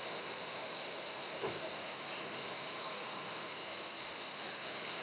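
Steady high-pitched chirring of insects, like crickets, running unbroken.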